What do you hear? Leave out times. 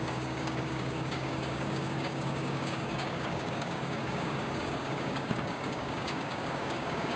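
Zoomlion tracked rice combine harvester running steadily as it cuts and threshes rice: a constant engine hum under the noise of the header and threshing machinery.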